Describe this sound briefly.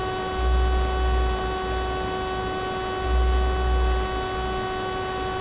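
Steady electrical hum.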